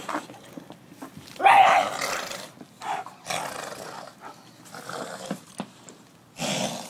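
Dogs growling during rough play, in several short rough bursts, the loudest about one and a half seconds in.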